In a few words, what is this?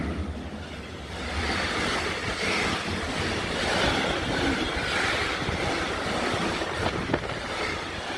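freight train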